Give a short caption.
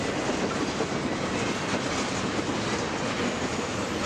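Double-stack container freight train rolling past close by.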